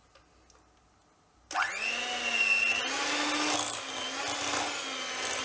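Electric hand mixer switched on about one and a half seconds in, its motor whining up to speed and then running steadily, beaters churning butter and cream cheese in a glass bowl; the pitch wavers a little as the load shifts.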